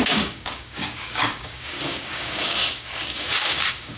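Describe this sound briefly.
Irregular clunks, knocks and scraping as a fuel tank is worked down from under a Jeep and its hoses are freed by hand and with tools, with rustling of clothing against the floor between the knocks.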